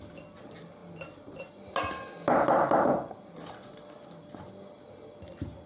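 Stainless steel bowl clattering as a hand digs cauliflower florets out of it: a quick run of knocks and clinks about two seconds in, lasting about a second, with a few faint light knocks before and after.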